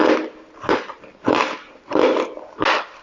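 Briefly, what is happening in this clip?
Crunchy frozen "carbonate" ice being bitten and chewed right at the microphone.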